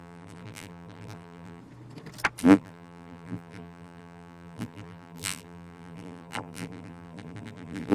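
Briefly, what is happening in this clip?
Small metal parts of an avionics chassis being handled and unscrewed: a screwdriver on steel screws and a module being worked loose, giving scattered metallic clicks, clinks and knocks.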